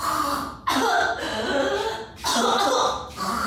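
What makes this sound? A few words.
cough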